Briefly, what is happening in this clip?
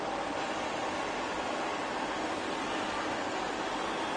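LL-306 robot vacuum cleaner running.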